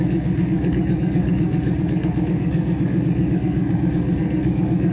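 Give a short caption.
1995 Pontiac Trans Am's LT1 V8 idling steadily, heard from behind the car through its MagnaFlow exhaust, with a rapid, even exhaust pulse.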